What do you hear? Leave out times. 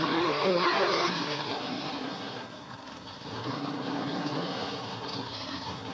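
Drag-race car engines revving hard and dropping back, with a held steady pitch in between.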